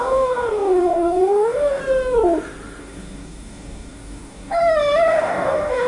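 Angry stray cat yowling: two long, drawn-out calls that dip and rise in pitch, the first ending about two seconds in and the second starting near four and a half seconds in. It is the warning yowl of a frightened, hostile cat.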